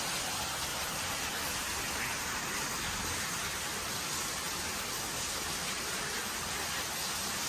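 A steady, even hiss with nothing else standing out.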